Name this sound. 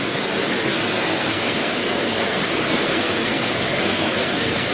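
ambient noise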